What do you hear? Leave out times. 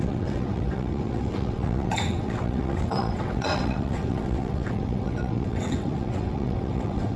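A metal spoon clinking and tapping against a metal mini muffin tin and a mixing bowl as graham cracker crumbs are spooned into the cups: a handful of light clinks.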